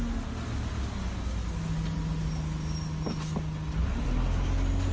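Alexander Dennis Enviro 200 bus's diesel engine heard from inside the cabin. It drones, falls to a quieter steady hum for a few seconds with a couple of sharp clicks, then picks up again about three and a half seconds in.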